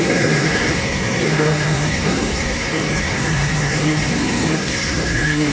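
Angle grinder running steadily, its thin abrasive cut-off disc cutting through a metal sheet: a constant motor whine over a dense hiss from the cut.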